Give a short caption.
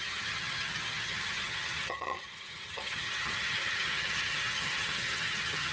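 Marinated chicken sizzling in hot oil with ginger and garlic in a stainless steel pan, stirred with a plastic slotted spatula.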